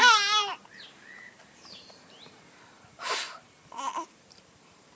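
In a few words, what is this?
child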